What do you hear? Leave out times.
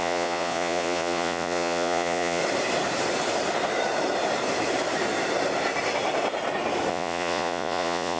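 CSX intermodal freight train of double-stack container and trailer cars passing close by at speed: loud, steady rumble and rattle of the cars and wheels on the rails.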